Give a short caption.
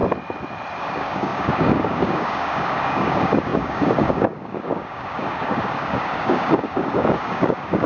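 The truck's Caterpillar C7 inline-six diesel runs steadily, driving the hydraulic hoist that raises the dump body.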